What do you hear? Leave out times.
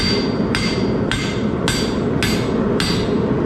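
Blacksmith's hand hammer forging a hot steel bar, each blow ringing sharply.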